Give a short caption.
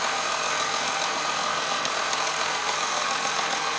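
1992 John Deere 770BH motor grader's diesel engine running steadily at a constant speed, heard up close at the open engine compartment.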